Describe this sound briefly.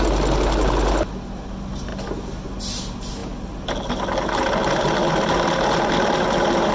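Bernina sewing machine running steadily, zigzag-stitching coiled cotton clothesline rope together into a bowl base.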